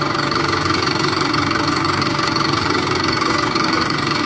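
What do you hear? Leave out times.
Crane truck's diesel engine running steadily at idle, powering the truck-mounted hydraulic crane that holds a concrete utility pole.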